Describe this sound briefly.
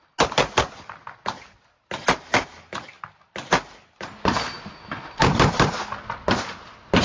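Glock 19 9mm pistol firing quick strings of shots, mostly two to four at a time, with short pauses between strings.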